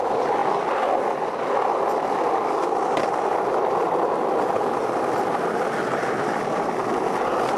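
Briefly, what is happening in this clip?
Skateboard wheels rolling on asphalt: a steady rolling noise with a few light clicks.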